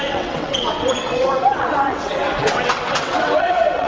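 People talking in a gymnasium, with a basketball bouncing sharply on the hardwood floor three times in quick succession a little past halfway through.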